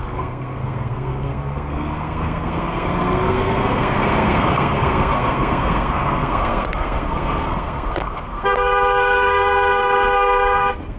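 Car driving along with road and engine noise, the engine hum rising in pitch as it accelerates, then two sharp clicks and a car horn sounding one long blast of about two seconds, cut off suddenly.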